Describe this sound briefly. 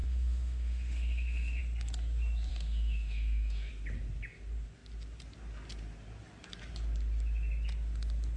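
Birds chirping in the background over a low rumble that comes and goes, with small scattered clicks from a screwdriver and metal parts being worked on a spinning fishing reel.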